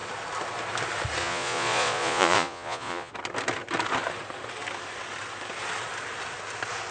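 Coarse Vulcano base substrate being poured into an aquarium: a steady gritty rush of tumbling granules, loudest about two and a half seconds in, then breaking into uneven rattling pours.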